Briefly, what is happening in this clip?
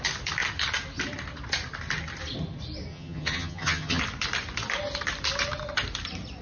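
A Bosny aerosol spray-paint can being shaken.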